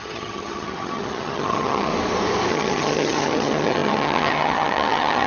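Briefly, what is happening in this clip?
Freight train of open and hopper wagons passing at speed, its wheels running on the rails with a steady high ringing tone over the rumble.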